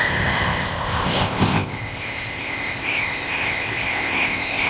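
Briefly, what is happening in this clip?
Virgin Trains Class 390 Pendolino electric train passing at speed close by.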